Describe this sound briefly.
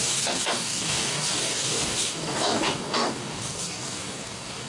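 Wok cooking on a restaurant burner: metal clanks against the wok a few times.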